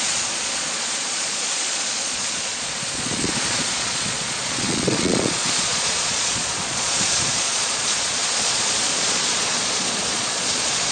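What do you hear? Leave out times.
Torrential rain and strong wind in a microburst thunderstorm, heard through an open screened window: a loud, steady hiss of downpour.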